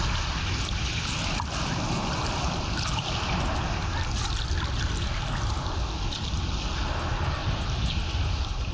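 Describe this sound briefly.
Sea water sloshing and lapping close to a camera held at the surface of choppy water, over a steady wind rumble on the microphone.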